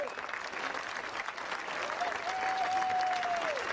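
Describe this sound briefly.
A large audience applauding steadily in a long ovation.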